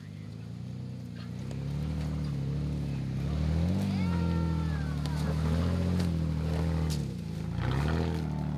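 Toyota FJ Cruiser's V6 engine working at low speed as the truck crawls through off-camber dirt ruts. It grows louder over the first couple of seconds, and its pitch rises and falls with the throttle. A few sharp clicks are heard over it.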